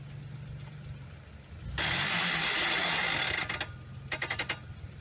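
A 4x4's engine labouring at low revs on a steep climb, revved hard about two seconds in with a loud hissing rush for about a second and a half, then dropping back to a low run. A short quick rattle of clicks follows near the end.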